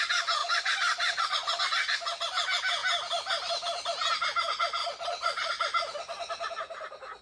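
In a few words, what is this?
bird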